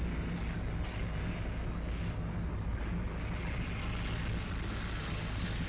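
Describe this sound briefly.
Piper Cherokee 140's four-cylinder Lycoming engine and propeller droning steadily, heard inside the cabin together with the rush of airflow, on approach and landing.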